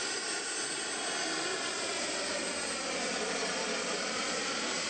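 Turbine-powered radio-controlled scale Lama helicopter in flight: a steady high turbine whine over the engine and rotor noise, whose tones sink in pitch around the middle and rise again near the end.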